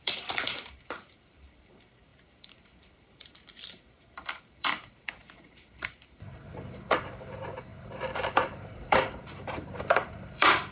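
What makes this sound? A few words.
plastic bag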